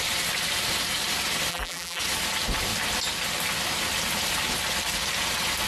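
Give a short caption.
Green and wax beans sizzling steadily as they stir-fry in hot oil in a nonstick wok on high heat.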